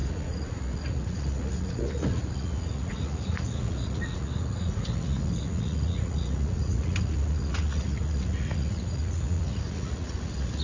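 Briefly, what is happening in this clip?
Outdoor ambience of insects chirring steadily over a low rumble, with a few faint ticks.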